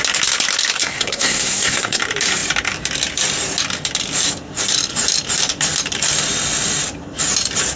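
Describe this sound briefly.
Aerosol spray-paint can hissing in repeated bursts with brief breaks, along with metallic clicking and rattling.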